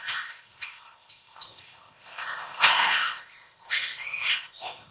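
Koftas deep-frying in hot oil with a sizzle, while a metal slotted spatula scrapes and knocks against the kadhai as they are turned, loudest about three seconds in. A short squeaky sound comes about four seconds in.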